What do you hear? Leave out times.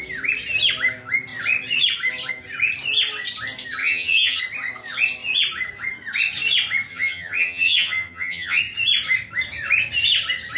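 A flock of caged cockatiels chirping and calling without a break, a quick run of short rising-and-falling chirps.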